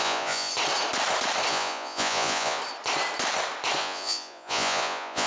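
Rapid shots from a Ruger .22 rimfire pistol, about a dozen at an uneven pace of roughly two a second, each one trailing off in echo.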